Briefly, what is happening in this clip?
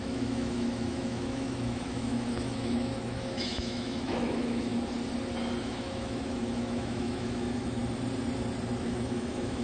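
Steady machine-shop drone.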